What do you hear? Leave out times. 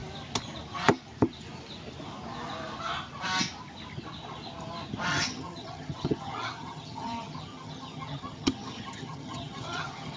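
Cleaver chopping peeled sugar cane on a wooden chopping block.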